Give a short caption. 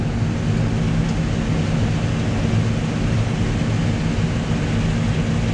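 Steady low diesel drone of a combine harvester and the tractor running alongside it during harvesting, heard from inside a machine cab.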